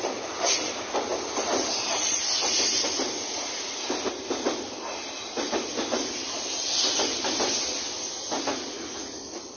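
Electric passenger train passing close by on the adjacent rail bridge track. It sets in suddenly with a rushing hiss and repeated clacks of the wheels over the rail joints, then dies away near the end.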